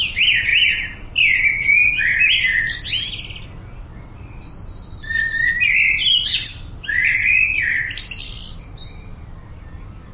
Blackbird in summer
A blackbird doing its thing in my garden this morning.
Sound Devices MixPre3 with FEL Pluggy XLR mics.
bird, birdsong, blackbird, england, english, field-recording, garden, loop, loopable, nature, uk